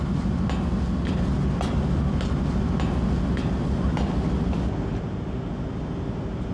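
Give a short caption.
Footsteps clanging on metal grating stairs, about ten evenly paced steps, over a steady low industrial machinery hum.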